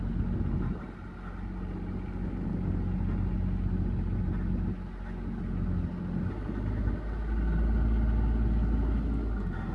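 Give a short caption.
A motor vehicle's engine running steadily.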